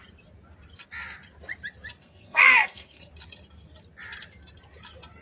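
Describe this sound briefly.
A flock of house crows feeding: several short harsh caws.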